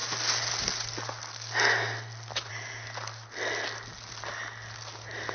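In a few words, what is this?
footsteps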